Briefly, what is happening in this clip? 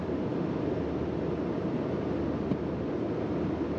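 Steady cabin noise of an Airbus A320-232 at cruise: the even rush of airflow and engines heard from inside the cabin, with a slow, regular throb low down.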